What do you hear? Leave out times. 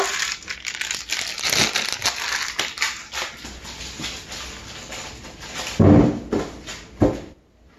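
Plastic packaging crinkling and rustling as drawer hardware is unwrapped and handled.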